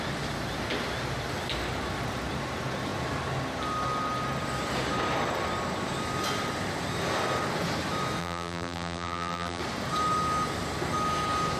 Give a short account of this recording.
hammering, drilling, beeps. Sony MS mic